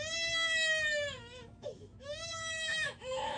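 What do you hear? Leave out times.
Baby crying hard after his vaccination injections.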